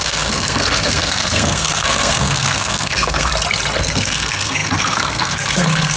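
Tap water running steadily onto a heap of falsa (phalsa) berries in a plastic colander, rinsing them.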